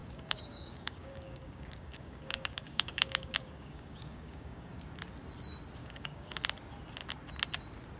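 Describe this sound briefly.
Eastern gray squirrel gnawing dried corn kernels: sharp crunching clicks, scattered and now and then in quick clusters. Birds chirp softly in the background, with short high chirps and a repeated lower note.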